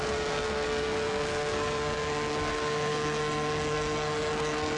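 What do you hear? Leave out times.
MZ 250 two-stroke single-cylinder race bike engine at full throttle, heard from onboard with wind noise. Its note climbs steadily as it pulls through a gear.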